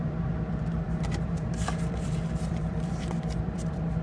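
Pokémon trading cards being handled and slid across one another: soft, scattered rustles and light clicks.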